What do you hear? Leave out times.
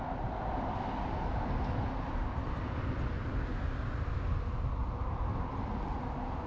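Road traffic passing close by, about three vehicles swelling and fading one after another, over a steady low rumble of wind on the microphone.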